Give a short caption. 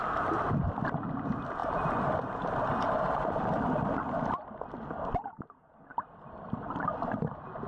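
Underwater noise of water moving around the camera, gurgling, with scattered clicks.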